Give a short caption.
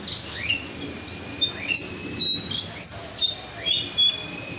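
Birds calling: repeated short rising chirps and thin level whistles.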